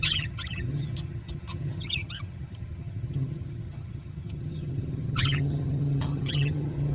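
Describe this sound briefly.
Budgerigars chirping in short, separate calls.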